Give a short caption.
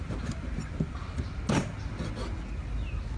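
A cleaver chopping on a thick round wooden chopping block.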